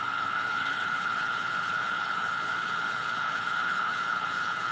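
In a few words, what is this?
tractor engine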